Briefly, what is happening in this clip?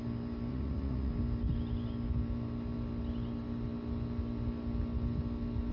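Steady low electrical-type hum over a rumbling undertone, with a few faint, short high chirps now and then.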